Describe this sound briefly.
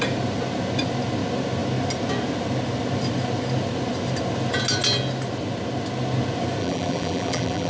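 Cooking utensils clinking and clattering against a pot and a wok during stir-frying.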